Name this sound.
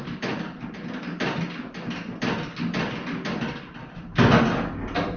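metal parts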